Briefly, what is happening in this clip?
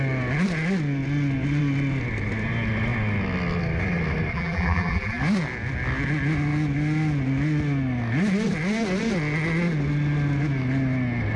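Motocross dirt bike engine heard close up from on board, holding a steady note under throttle.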